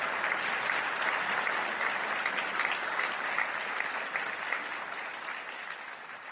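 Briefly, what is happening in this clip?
Opera audience applauding.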